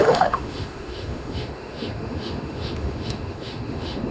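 Ryobi HPX 1000 spinning reel being cranked on a lure retrieve, giving a soft high tick that repeats evenly about three times a second, after a brief noisy rustle at the very start.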